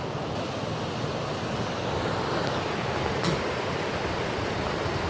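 Floodwater pouring steadily through the breach of a burst earthen dam, a constant rush of turbulent water.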